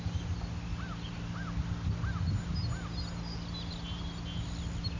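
Dawn birdsong by the shore: a bird gives four clear, arched whistled notes about two-thirds of a second apart, over many faint, high chirps from small birds. A low, steady hum runs underneath.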